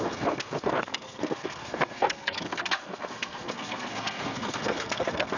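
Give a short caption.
Several hit-and-miss stationary gas engines running together: an irregular clatter of sharp firing pops and clicks. Each engine fires only now and then and coasts on its flywheels between power strokes.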